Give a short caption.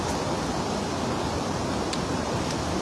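Steady rushing outdoor noise.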